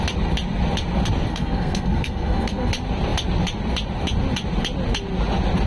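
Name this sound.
mixing tin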